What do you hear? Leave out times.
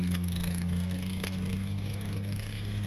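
A vehicle engine pulling under load in low gear. Its pitch climbs slowly and wavers as the revs rise.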